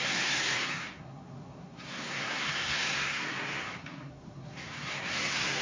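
Cardboard jigsaw puzzle pieces swept and spread across a tabletop by hand, a rustling clatter in three swells with short pauses between them.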